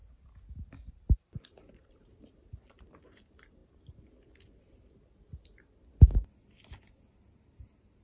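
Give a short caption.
Food and packaging handling sounds.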